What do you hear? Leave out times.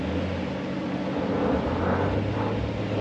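Honda V6 engine running at low speed on a dirt hill climb. Its steady low hum swells and eases under a broad hiss.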